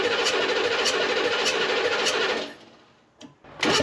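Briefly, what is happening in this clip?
HMMWV 6.5-litre V8 diesel running steadily on its freshly reinstalled, rebuilt injection pump.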